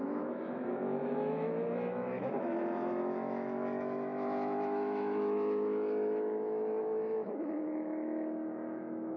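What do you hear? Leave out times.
ARCA stock car V8 engines running at speed.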